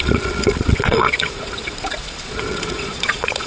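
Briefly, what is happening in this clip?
Underwater sound of a snorkeler's camera in the sea.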